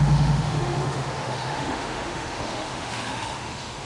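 A shallow creek running steadily, with water splashing and pouring as a plastic container of tadpoles is tipped out into it, loudest in the first second or so.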